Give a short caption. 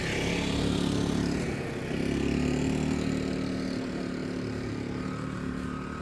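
Street rumble of traffic.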